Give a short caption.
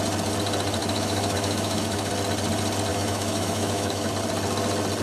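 Myford ML7 lathe running steadily while milling a slot in a component clamped to an angle plate on the cross-slide, the saddle advanced in small cuts; a constant machine sound with a thin high whine over it.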